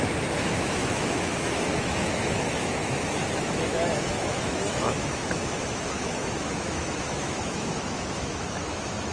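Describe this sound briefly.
Fast mountain river rushing: a steady noise of flowing water that slowly grows fainter.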